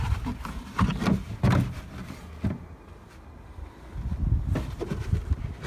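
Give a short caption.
Handling noise in a car's carpeted boot: low rubbing and rustling.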